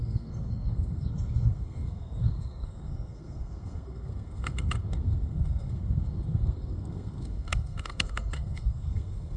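Knife blade carving a small wooden spatula, a few sharp clicking cuts in two short runs, the second near the end. Faint bird chirps in the first half over a low steady rumble of wind.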